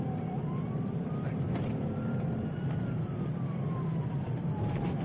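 Police siren wailing in a slow rise and fall over steady engine and road noise from the moving patrol car.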